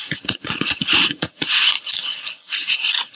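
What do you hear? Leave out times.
Typing on a computer keyboard: quick irregular runs of key clicks.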